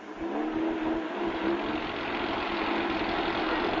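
Off-road vehicle's engine running steadily, its pitch rising briefly a few times about half a second in before settling.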